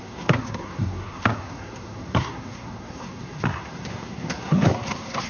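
Basketball dribbled on an asphalt court, bouncing about once a second; the first bounce is the loudest.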